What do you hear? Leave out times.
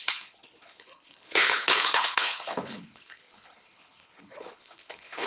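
Tape-sealed parcel wrapping being peeled and torn open by hand.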